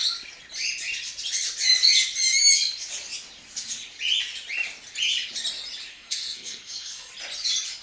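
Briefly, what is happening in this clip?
Many caged lovebirds chirping and squawking together: a constant chatter of short, high, overlapping calls.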